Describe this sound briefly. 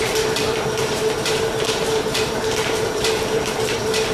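A belt-driven 1917 Brown & Sharpe turret lathe running off a line shaft, with a steady hum and a rapid clatter of clicks while the tool cuts brass.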